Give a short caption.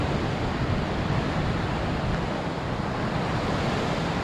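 Pacific surf breaking and washing on a sandy beach, a steady rushing wash of waves, with some wind buffeting the microphone.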